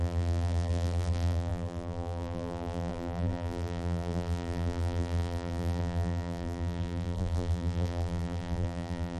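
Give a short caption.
EMD diesel-electric locomotive engine running under load as the train gets moving.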